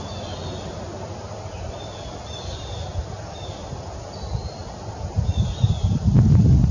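Low wind rumble on the microphone, swelling loudest near the end, with faint, short, high bird chirps repeating in the background.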